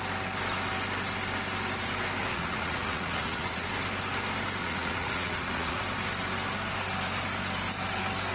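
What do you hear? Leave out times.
Sonalika tractor's diesel engine running steadily as the tractor is driven.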